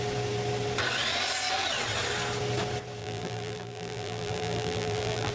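DeWalt miter saw running and cutting through a thin strip of wood, with a stretch of cutting noise from about a half to two seconds in, over a steady motor hum.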